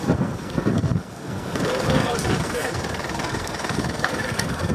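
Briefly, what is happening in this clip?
Location sound that changes with the shots.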